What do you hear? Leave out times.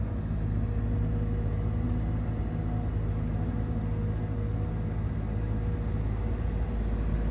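Diesel engines of a Sumitomo SH210-6 excavator and a dump truck running steadily while the truck is loaded.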